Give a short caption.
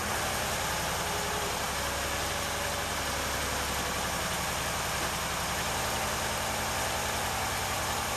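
Carbureted 383 cubic-inch Chevrolet small-block stroker V8 cold-starting.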